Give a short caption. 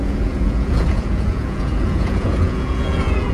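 Truck engine running under way, a strong low rumble with road noise inside the cab.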